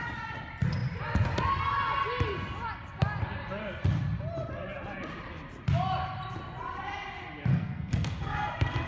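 Volleyballs being set and bouncing on a hard court floor: several sharp smacks, a second or more apart, under the chatter and calls of young players.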